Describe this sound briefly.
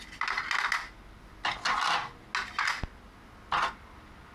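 Hard plastic game tiles and track pieces clacking and clattering as they are handled and set into a plastic board tray, a steady run of sharp clicks.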